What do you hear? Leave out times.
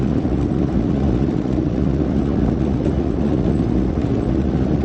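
Jet engines of a Boeing 737-500 running, heard from the cabin over the wing as the airliner taxis onto the runway.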